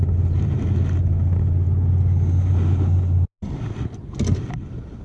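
A steady low rumble that cuts off abruptly about three and a half seconds in. It is followed by a few light clicks and rustles as a hooked catfish is handled in the lap.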